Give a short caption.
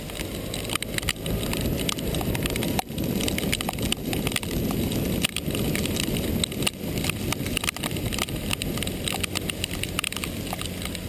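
Motorcycle engine running under way, with wind rushing over the camera microphone and scattered sharp ticks.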